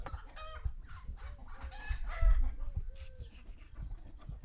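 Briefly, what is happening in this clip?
Chickens clucking in short repeated calls.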